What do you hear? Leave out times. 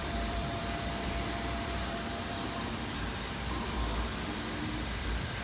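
MultiCam MG-series CNC router running: a steady rushing noise from the spindle and its dust-extraction air, with a faint high whine.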